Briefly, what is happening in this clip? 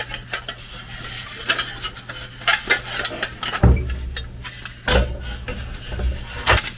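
Pressed-steel toy airplane parts being handled and worked apart by hand: light metal clinks and scrapes, with two stretches of quick rattling clicks and a couple of dull knocks.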